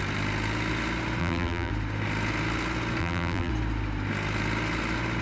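Small tractor's engine running steadily, labouring as the tractor works in deep mud with a trailer hitched behind.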